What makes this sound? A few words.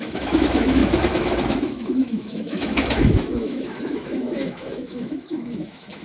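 pigeon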